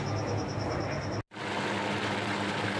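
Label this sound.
cooking food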